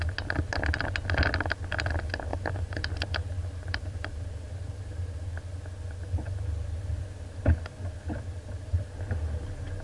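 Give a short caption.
Four-wheel-drive's engine running low and steady, heard inside the cabin, with frequent rattles and knocks as the vehicle bounces over a rough dirt track.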